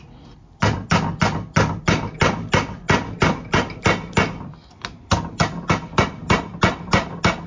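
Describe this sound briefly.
A mallet tapping a nail held as a punch against a circuit breaker's rivet to drive it out.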